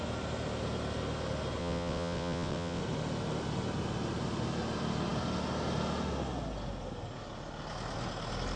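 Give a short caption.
Caterpillar D5H crawler dozer's diesel engine running steadily as the dozer pushes dirt with its blade.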